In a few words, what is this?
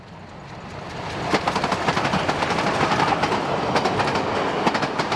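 steam train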